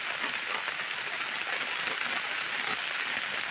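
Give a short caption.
Heavy rain falling steadily on a metal platform and a plastic umbrella.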